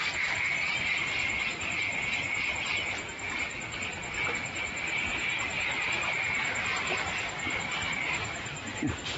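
Insects chirring: a fast-pulsing chirr at one high pitch that fades out about eight seconds in, over a thinner, higher steady buzz. A brief low sound and a click come near the end.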